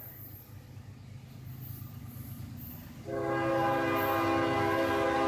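Approaching CSX freight train's diesel locomotive rumbling low, then sounding its air horn in one long blast that starts about three seconds in and holds for over two seconds.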